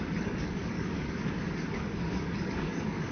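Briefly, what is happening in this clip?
Freight wagons of a long goods train rolling past: a steady rumble with clicking wheels.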